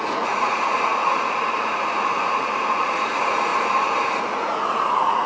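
Propane torch flame burning with a steady hiss while heating a rifle's threaded muzzle device toward 400 degrees.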